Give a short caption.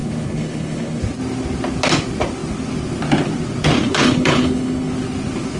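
Air fryer fan motor running with a steady hum, working again after its faulty drawer micro switch was replaced.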